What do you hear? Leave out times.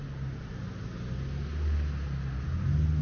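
Road traffic on a wet street.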